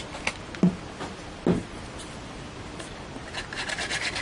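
Two dull knocks about one and one and a half seconds in, the second the louder, as white cardstock and a glue bottle are handled on a cutting mat; then a quick faint crackling near the end as glue is squeezed from the bottle's nozzle onto the cardstock.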